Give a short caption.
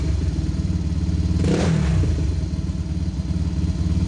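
Kawasaki Fury two-stroke motorcycle engine idling and blipped to six short revs, fitted with a Kitaco Power Rev racing CDI that is being tried out for rev response.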